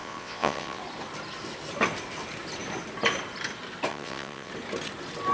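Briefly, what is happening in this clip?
Rail vehicle running on track.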